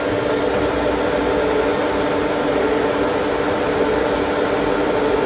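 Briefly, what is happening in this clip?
Guangzhou C6240B gap-bed engine lathe running without cutting, its spindle and headstock drive giving a steady whine.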